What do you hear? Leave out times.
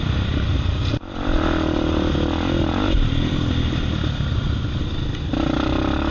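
Trail motorcycle engine running as it rides a dirt track, its pitch rising and falling with the throttle, heard from the rider's own bike.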